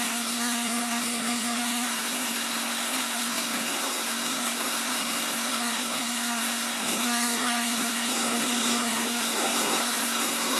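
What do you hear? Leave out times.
Tool post grinder spinning its small grinding wheel with a steady whine.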